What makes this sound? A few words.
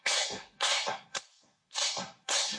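skipping rope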